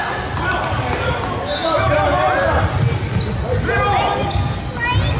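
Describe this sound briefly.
Indoor basketball game on a hardwood court: a ball being dribbled, sneakers squeaking on the floor, and players and spectators calling out.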